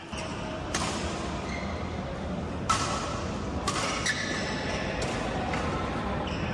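Badminton rally: sharp racket strikes on the shuttlecock, the loudest about three seconds in, with short high squeaks of shoes on the court over a steady background din.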